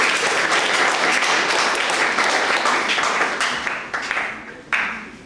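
Audience applauding, the clapping dying away about three and a half seconds in, with a last clap near the end.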